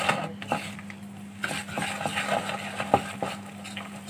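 Wire whisk mixing flour into thick carrot cake batter in a bowl: soft scraping and stirring, with a few sharp clinks of the whisk against the bowl.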